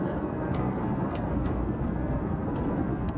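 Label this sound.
aircraft cabin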